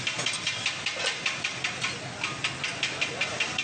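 Metal ladle clanking and scraping against a metal wok in quick repeated strokes, about five a second, over a steady hiss of frying.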